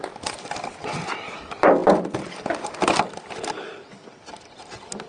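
Camera handling noise as the camera is jostled: rustling and knocking on the microphone, with two sharp knocks about two seconds in and another burst about a second later, then quieter ticks.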